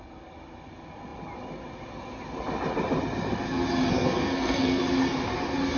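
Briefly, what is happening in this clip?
Avanti West Coast express passenger train approaching and running through the station at speed.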